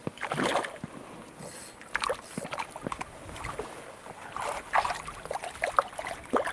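Water splashing in short, irregular bursts as a small hooked trout thrashes in the shallows at the lake's edge.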